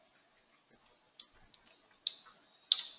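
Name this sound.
computer keyboard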